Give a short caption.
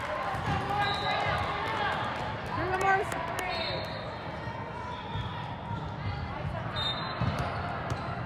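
Indoor volleyball play in a large, echoing hall: the ball struck several times, sharp and separate, amid the voices of players and spectators.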